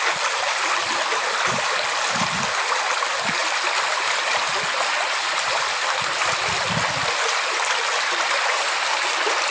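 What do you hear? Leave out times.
Small brook babbling over stones: a steady rush of running water.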